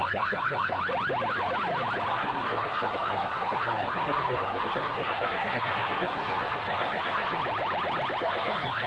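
Stack of horn loudspeakers on a DJ sound box blasting a siren-like effect at very high volume: rapid falling pitch sweeps repeating several times a second, over slower falling sweeps in the bass.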